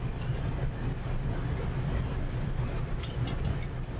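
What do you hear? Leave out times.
Steady low rumble of a commercial kitchen, gas range and ventilation, under the hiss of beignets deep-frying in a pot of oil. A few sharp metallic clicks come as a metal utensil lifts the fried dough out against the pot and sheet pan.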